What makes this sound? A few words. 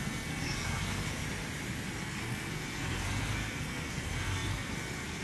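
road traffic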